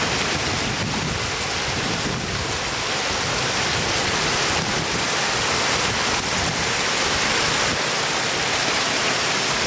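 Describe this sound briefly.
Floodwater rushing in a steady shallow flow across a paved road and spilling over its edge.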